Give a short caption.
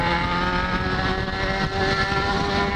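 Yamaha XJ6 inline-four motorcycle engine running at a steady cruise with wind rush.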